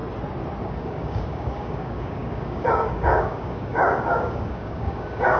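A dog barking five times, in two quick pairs and then a single bark near the end, over low steady outdoor background noise.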